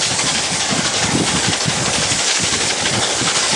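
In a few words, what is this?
steam locomotive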